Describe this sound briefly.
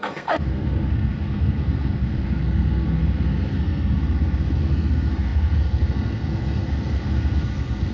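Road traffic: a steady low rumble of cars going by.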